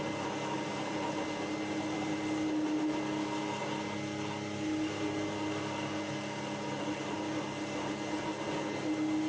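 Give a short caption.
Small electric motor of a lathe-mounted milling spindle running steadily with a steady whine, driving a 4 mm end mill through a toothed belt as it cuts a slot into a brass piston, with the cut making small swells in the sound.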